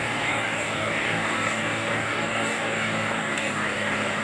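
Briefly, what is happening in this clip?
Off-road 4x4 engine running hard at steady revs while the vehicle is stuck in mud.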